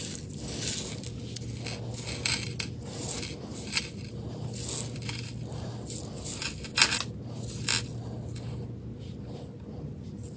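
Loose beads and small jewelry pieces clicking and clinking as they are picked through by hand, with light scraping and rustling between the clicks; a couple of sharper clicks come about six and a half and seven and a half seconds in.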